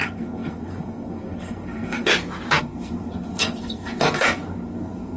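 About six sharp clicks and light clatters as a small plastic drill-bit case is handled and a metal drill bit is taken out of it. The loudest pair of clicks comes about four seconds in.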